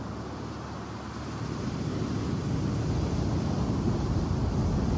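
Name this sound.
wind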